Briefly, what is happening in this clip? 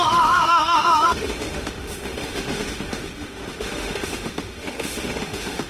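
A train running along the rails: a steady rumble with a fast clickety-clack of wheels over rail joints.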